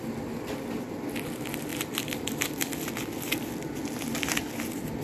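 Plastic bubble wrap crinkling and crackling as small scissors snip through it, a scatter of short clicks, most of them in the second half.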